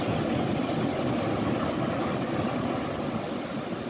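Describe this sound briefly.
Ocean waves breaking and washing up on a beach, a steady rush that swells and eases.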